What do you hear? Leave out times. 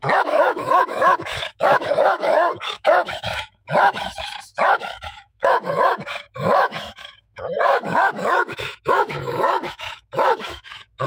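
A large black dog barking loudly and angrily in quick runs of barks with short pauses between them, an aggressive threat display as it lunges at its tether.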